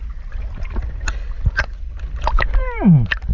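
Water sloshing and gurgling around a camera at the surface as a spearfisher swims, with a steady low rumble and many sharp clicks. A short sound falls steeply in pitch about three seconds in.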